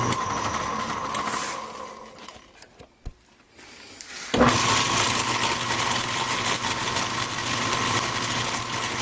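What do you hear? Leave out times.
A small belt-driven Craftsman 109 bench lathe running with a steady hum and hiss.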